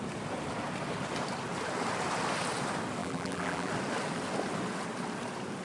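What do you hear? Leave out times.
Wind rushing over the microphone with harbour water noise, a steady loud hiss and rumble.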